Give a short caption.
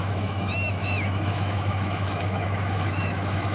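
Steady drone of a Preet 987 combine harvester's diesel engine working in the field at a distance: a low hum under a broad rush.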